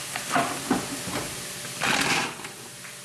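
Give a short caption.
Ground turkey sizzling in a frying pan, cut together with short bursts of kitchen clatter.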